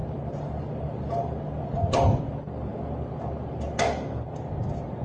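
Small metal parts of a miniature engine clicking and knocking as they are fitted by hand onto its cylinders: three separate clicks about two seconds apart, over a steady low hum.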